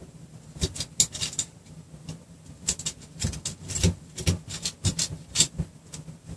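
Light, irregular clicks and taps of a 3D-printer frame of threaded steel rods, nuts and plastic parts being handled and shifted on a tabletop, along with a wooden measuring stick being set down.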